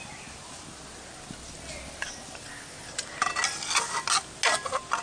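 A metal utensil clinking against a pan or bowl several times in quick succession as malpua are lifted out of the sugar syrup, after a few quiet seconds.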